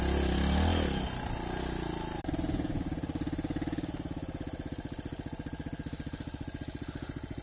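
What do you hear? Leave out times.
Dirt bike engine running under load on a trail climb, revving up and down with the throttle, with steady wind hiss on the microphone.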